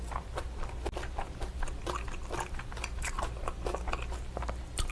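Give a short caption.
Close-miked chewing of raw salmon sashimi wrapped in crisp salad greens.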